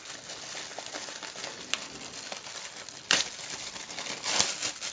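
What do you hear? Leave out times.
Plastic poly mailer bag crinkling and tearing as hands pull it open.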